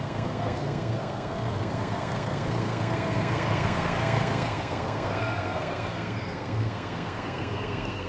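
Steady low rumble of vehicle engines and traffic with a background hiss, and a few faint thin high tones in the second half.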